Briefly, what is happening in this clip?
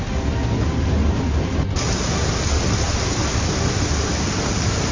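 Heavy rain pouring down in a dense, steady hiss.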